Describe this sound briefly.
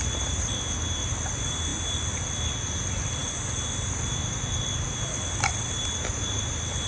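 Steady insect chorus trilling in several unbroken high-pitched tones, with a few light clicks scattered through it.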